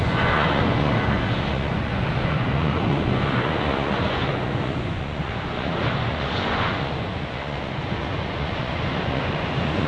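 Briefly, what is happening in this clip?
Jet engines of a Boeing 737 airliner at takeoff thrust as it lifts off and climbs away, a loud, steady rushing noise.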